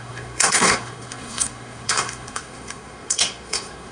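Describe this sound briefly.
Plastic blister packaging of a laptop RAM stick being opened: a few sharp plastic clicks and crackles.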